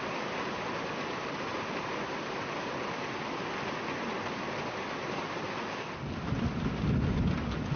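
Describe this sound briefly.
Steady spring rain falling in a thunderstorm.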